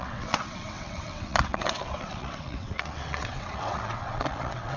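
Skateboard wheels rolling through a concrete bowl: a steady low rumble, with a few sharp clicks about half a second in, around one and a half seconds in, and near the end.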